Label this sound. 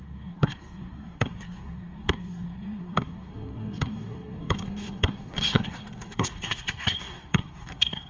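basketball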